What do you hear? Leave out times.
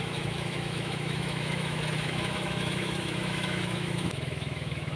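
Street traffic and a motor vehicle's engine running steadily while moving.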